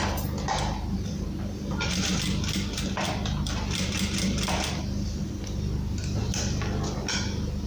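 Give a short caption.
Industrial sewing machine stitching slowly in short runs: a steady low hum under irregular clicks.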